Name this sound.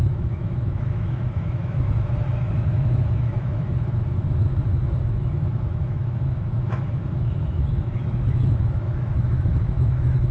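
wind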